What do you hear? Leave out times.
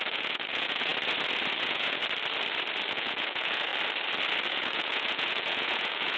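Strings of firecrackers going off en masse in a dense, unbroken crackle of countless small bangs, loud and steady throughout.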